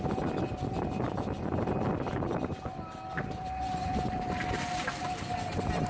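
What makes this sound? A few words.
traffic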